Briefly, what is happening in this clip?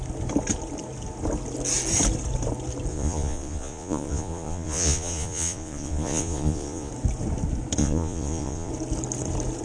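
Choppy, windy sea around a fishing kayak.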